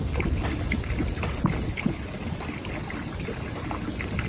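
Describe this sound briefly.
Water sloshing and trickling as it is disturbed by hand or by wading.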